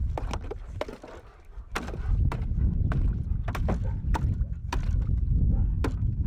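Thin ice on a plastic water tub being broken with a wooden handle: repeated sharp cracks and knocks at an irregular pace, with a low rumble underneath from about one and a half seconds in.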